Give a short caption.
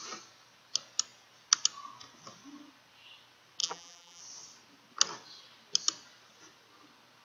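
Computer mouse clicking: faint, sharp single clicks at irregular intervals, with a few quick pairs like double-clicks.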